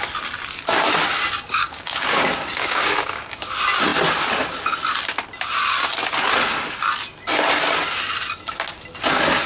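Gritty granular bonsai substrate being scooped with a metal scoop and poured into a plastic bonsai pot around a ficus's roots: a rattling, crunching trickle of grit that comes in about half a dozen scoopfuls with short pauses between them.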